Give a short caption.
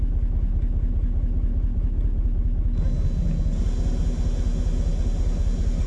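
An engine idling steadily close by, loud and low throughout. Over it, a cordless drill spins a benchtop wire stripping machine in five short runs while insulated copper wire is fed through.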